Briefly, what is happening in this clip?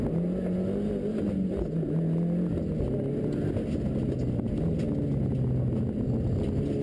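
Mitsubishi rally car engine at full effort, loud inside the caged cabin, revving up and dropping back again and again as it is driven hard along a gravel stage.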